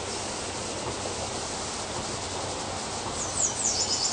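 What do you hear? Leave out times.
Birds calling.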